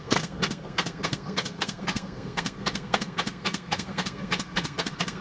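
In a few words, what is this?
staple gun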